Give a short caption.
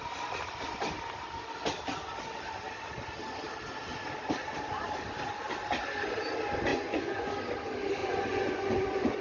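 Mumbai suburban electric local train running, heard from its open doorway: the wheels clatter over the rail joints, under a steady whine that slowly falls in pitch.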